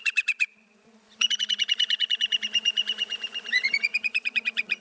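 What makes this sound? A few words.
whimbrel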